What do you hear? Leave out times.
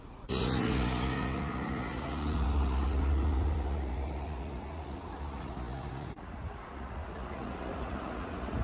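Electric city buses and street traffic heard outdoors: mainly tyre and road noise from buses driving by, with no engine sound. The sound changes abruptly several times.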